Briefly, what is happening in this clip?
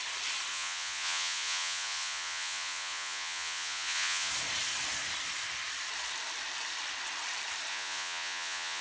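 Pieces of pork leg sizzling as they fry in an iron wok over a wood fire, stirred with a wooden spatula.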